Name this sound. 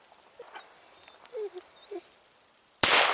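revolver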